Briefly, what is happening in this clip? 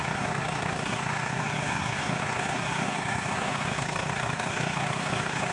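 Small petrol engine of a compact 4x4 mini excavator running steadily with a lawn-mower-like drone.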